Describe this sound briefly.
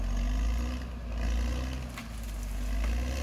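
CAT D6R XL bulldozer's diesel engine running under work.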